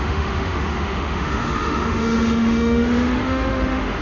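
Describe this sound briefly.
Steady road traffic noise.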